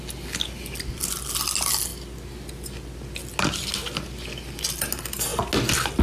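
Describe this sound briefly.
A person eating close to the microphone: chewing a mouthful of rice.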